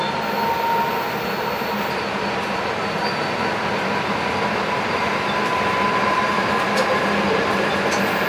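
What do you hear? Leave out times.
VTA light rail train running between stations, heard from inside the car: a steady rumble of wheels on the rails.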